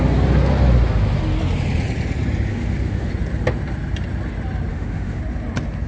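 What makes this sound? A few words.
car engine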